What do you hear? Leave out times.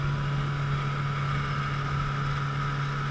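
Small boat's motor running at a steady speed, a constant low hum with no change in pitch. A few brief knocks come through it.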